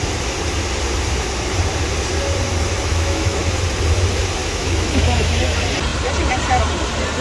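Outdoor ambience: a steady low rumble and hiss with faint distant voices, which become more frequent near the end.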